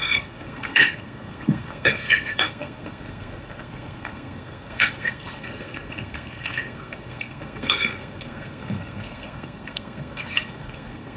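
Metal forks and spoons clinking and scraping against ceramic plates as two people eat, in scattered sharp clinks about eight times, the loudest about a second in.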